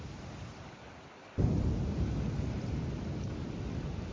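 Rain falling steadily, then about one and a half seconds in a loud, low rumble of thunder starts suddenly and keeps rolling.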